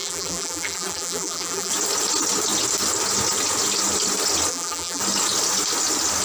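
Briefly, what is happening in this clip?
Batter-coated bottle gourd (lauki) pakoras shallow-frying in hot oil in a steel kadhai: a steady sizzle with fine crackles.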